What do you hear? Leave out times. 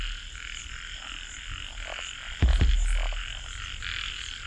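Steady night chorus of insects and frogs calling.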